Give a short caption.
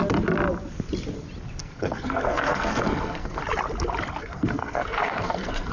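Kayak being paddled: water splashing off the paddle blades in uneven strokes.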